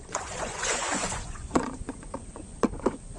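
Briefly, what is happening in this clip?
Pond water splashing and sloshing around a clay-pot fish trap as it is handled waist-deep, with scattered knocks.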